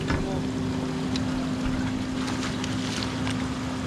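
Bow-mounted electric trolling motor running with a steady hum, with a few faint light clicks over it.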